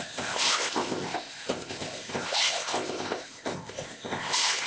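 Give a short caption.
AP-8BT-VI rotary premade-pouch filling and sealing machine running: a steady mechanical clatter.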